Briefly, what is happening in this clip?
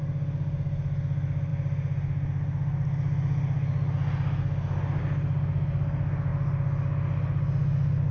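Irish Rail class 071 diesel locomotive, with its EMD V12 two-stroke engine, running under load as it hauls an ore train. It is a deep, steady engine drone that grows louder as the locomotive approaches.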